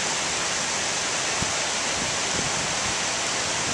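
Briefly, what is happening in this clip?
Heavy rain falling steadily in a downpour, a continuous hiss.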